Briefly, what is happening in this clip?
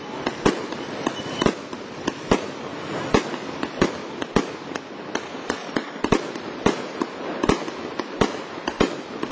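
Crown Pyrotechnics CP132-100 100-shot vertical firework cake firing shot after shot.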